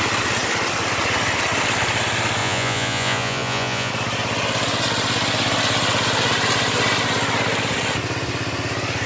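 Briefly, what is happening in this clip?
Water gushing steadily from an irrigation pump's outlet pipe onto the ground, over the steady low drone of the pump's motor.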